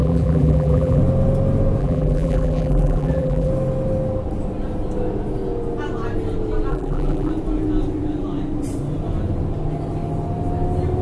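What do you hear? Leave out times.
Interior sound of a 2010 New Flyer D40LF transit bus under way, heard at floor level in the cabin. Its Cummins ISL9 diesel drones low and steps up and down.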